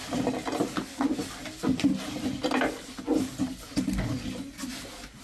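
Irregular light knocks and taps, about two or three a second, over a faint low steady hum.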